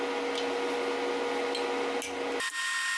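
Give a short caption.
Stick (MMA) electrode arc welding.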